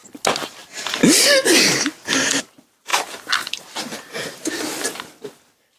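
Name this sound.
laughter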